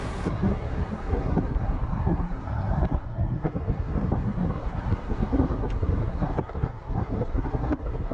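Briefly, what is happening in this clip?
Wind buffeting the microphone from a moving car, with a low road rumble underneath.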